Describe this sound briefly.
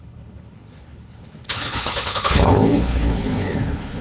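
Ford EcoSport's sport exhaust, with a bullet muffler in place of the secondary resonator, a renewed main muffler and twin chrome tips, heard at the tailpipes.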